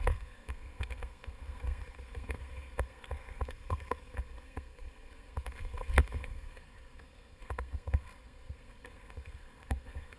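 Skis cutting and swishing through deep powder snow, with low wind rumble on the camera microphone and many irregular knocks and bumps from the run; the loudest knock comes about five and a half seconds in.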